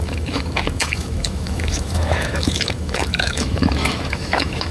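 A person biting and chewing a sauced chicken wing, with scattered small wet clicks and crunches and one sharper click about a second in.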